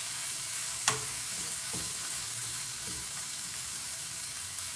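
Sausage, onions and bell peppers sizzling in rendered bacon fat in a nonstick skillet, stirred with a spatula: a steady high hiss, with a sharp click of the spatula against the pan about a second in and softer strokes near two and three seconds.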